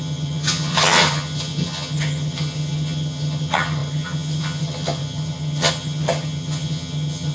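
A few soft knocks and scrapes of a kitten's paws on a windowsill as it pounces at a feather teaser, the loudest about a second in, smaller ones near four and six seconds, over a faint steady low hum.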